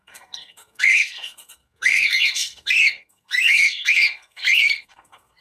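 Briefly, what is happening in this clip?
Cockatiels calling.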